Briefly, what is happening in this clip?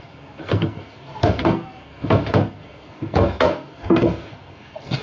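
Bread dough being kneaded by hand in a large plastic basin: repeated dull thumps as the dough is pushed, folded and pressed against the bottom and side of the tub, irregular and often in pairs.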